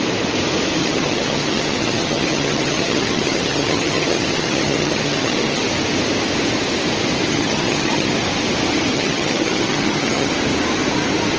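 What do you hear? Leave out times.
Waterfall rushing steadily.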